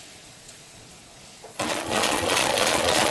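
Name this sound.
sewing machine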